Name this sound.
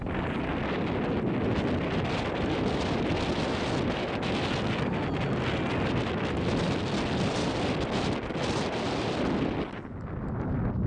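wind noise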